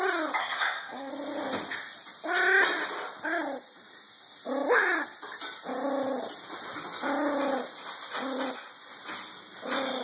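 A tiny dog whining in a string of short, pitched cries, about a dozen, some sliding down in pitch.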